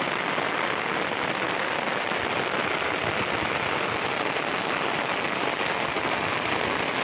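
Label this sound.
rain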